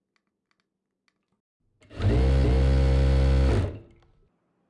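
Jack 9100BA industrial sewing machine running at its maximum speed setting of 40: a few faint clicks, then about two seconds in the machine starts, runs steadily at full speed for under two seconds, and winds down to a stop.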